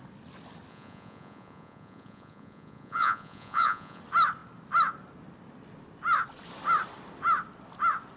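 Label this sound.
gull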